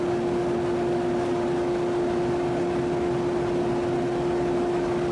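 Electric train standing at a station platform, giving a steady hum over a constant rushing noise.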